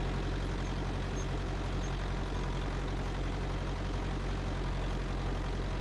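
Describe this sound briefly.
Renault 70-34 tractor's Perkins diesel engine running steadily while hauling straw bales.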